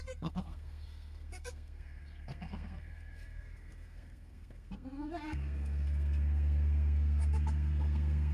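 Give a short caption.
Goat bleating.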